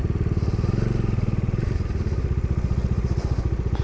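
Bajaj Dominar's single-cylinder engine idling steadily, an even, rapid beat of firing pulses.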